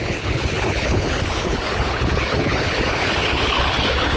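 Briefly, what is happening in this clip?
Steady outdoor rumble of vehicle noise with hiss, heavy in the low end.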